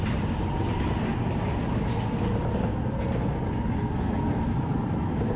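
Space Mountain roller coaster train running along its track, heard from on board: a loud, steady rumble with a rapid clatter of wheels running through it.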